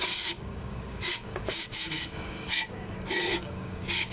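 Aerosol can of carb cleaner sprayed in about eight short hissing bursts into a plastic brake fluid reservoir, flushing dirt out of the inside.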